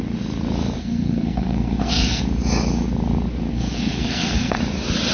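A young tabby kitten purring softly and steadily close to the microphone, with a brief rustle midway.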